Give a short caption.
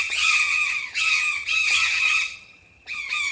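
Birds squawking.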